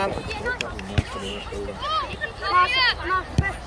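A football being kicked: a sharp thump about a second in and a louder one near the end, with distant shouting from players and spectators around it.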